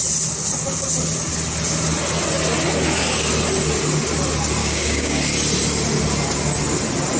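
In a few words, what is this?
tongs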